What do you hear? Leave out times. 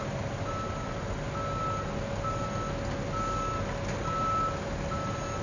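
Engine running steadily with a constant whine.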